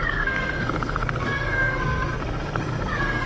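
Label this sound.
cat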